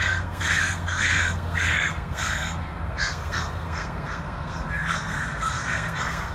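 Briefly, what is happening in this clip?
Crow cawing.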